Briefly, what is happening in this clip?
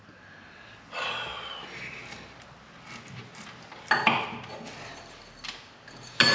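Tiles being broken out of a wall behind a toilet pan, about five separate knocks and clatters with scraping between them.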